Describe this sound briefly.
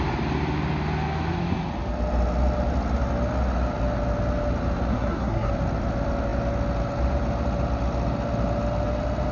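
Diesel farm tractor engines running hard while hauling a loaded trolley stuck in mud.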